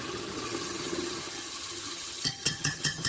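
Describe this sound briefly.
Potatoes and peas sizzling in a hot pan.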